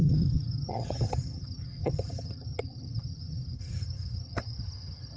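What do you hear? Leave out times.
Insects, likely crickets, trilling steadily and high-pitched at night.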